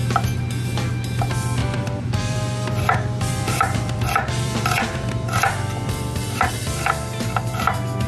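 Chef's knife slicing an onion on a wooden cutting board: about ten sharp knocks of the blade striking the board, sparse at first and then coming every half second to a second from about three seconds in.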